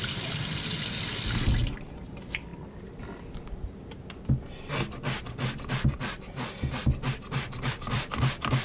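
Kitchen faucet water running into a stainless steel sink and shut off about one and a half seconds in. After a few small clicks, a fast, even run of short swishing strokes, about three a second, starts about halfway through.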